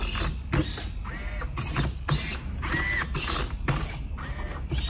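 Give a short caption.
Servo-driven grippers of a 3D-printed Otvinta Rubik's Cube solving robot gripping and turning the cube through its solving moves.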